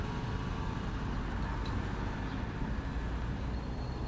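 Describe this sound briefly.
Road traffic: a steady rumble of passing vehicles.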